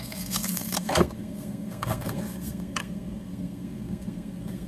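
A paper sticker sheet rustling as a sticker is peeled off its backing, with a few small clicks and taps; the handling is busiest in the first second and a half, then comes in a few sharp clicks and dies down.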